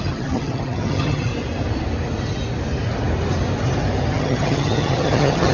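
Freight train cars rolling past, double-stack container well cars then autoracks, with a steady rumble of steel wheels on the rails that grows slightly louder.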